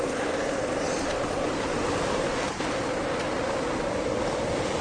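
Ocean surf and wind on the microphone: a steady, even rushing with no distinct events.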